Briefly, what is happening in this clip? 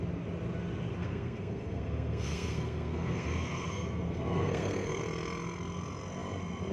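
An owner-type jeep's engine running steadily in slow traffic, heard from inside the vehicle, with the noise of surrounding traffic.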